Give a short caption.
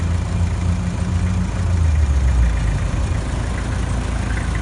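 Kubota M9000 tractor's four-cylinder diesel engine idling steadily.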